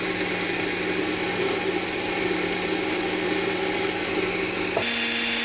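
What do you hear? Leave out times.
Countertop jug blender running loud and steady, emulsifying an orange-and-garlic porra purée as olive oil is drizzled in through the lid.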